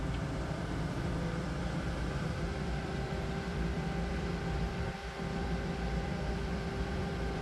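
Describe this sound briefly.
Schmidt Swingo 200+ compact street sweeper's diesel engine running steadily as it drives, with its front brushes turning on the brick paving.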